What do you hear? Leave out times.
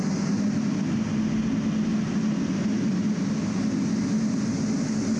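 A-10 Thunderbolt II in flight heard from inside its cockpit: the steady, loud drone of its twin TF34 turbofan engines.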